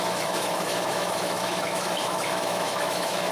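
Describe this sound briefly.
A steady hiss with a low, even hum under it, unchanging throughout.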